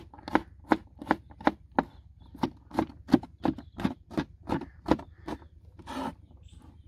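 Kitchen knife chopping garlic finely on a board: quick, even strokes about three a second that stop about five and a half seconds in, followed by a brief scraping sound.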